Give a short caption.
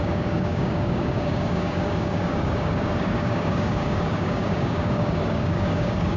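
Steady running noise of a jet airliner on the wet apron, with a constant thin whine held throughout, over the hiss of rain.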